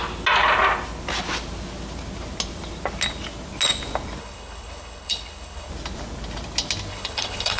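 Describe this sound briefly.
Scattered light metallic clicks and clinks as the thumb screws are backed out and a cam bearing puller tool is worked loose from an engine case.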